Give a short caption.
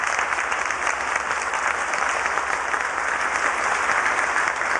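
Audience applauding, breaking out all at once and keeping up steadily.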